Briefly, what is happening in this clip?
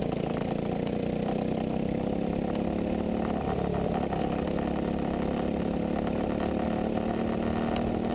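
Racing kart engine running hard and steady. Its pitch dips several times and climbs back up as the throttle is lifted and reapplied through corners.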